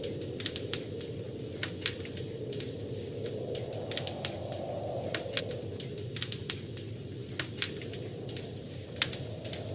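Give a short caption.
Wood fire crackling, with sharp irregular pops, over a steady rush of wind that swells and fades slowly.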